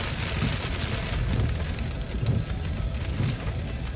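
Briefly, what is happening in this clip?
Heavy thunderstorm rain pouring steadily.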